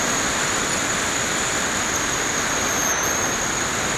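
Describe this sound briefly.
Wind rushing over a Parkzone Radian RC glider's onboard camera in flight: a steady loud hiss with a constant high-pitched whine.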